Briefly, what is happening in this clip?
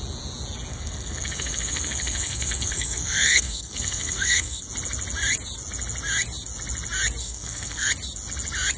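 A cicada singing: a steady, high-pitched buzz.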